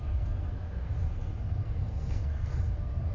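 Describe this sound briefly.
Steady low rumble of a car moving slowly on a dirt drive, heard from inside the cabin.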